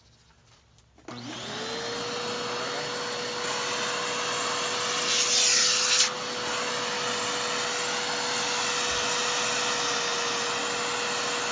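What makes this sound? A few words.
vacuum cleaner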